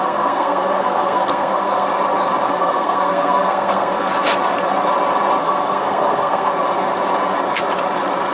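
Small scraping cuts of a hand carving gouge in the wood of a gunstock, over a steady background hum. Two sharp clicks stand out, about halfway through and again about three seconds later.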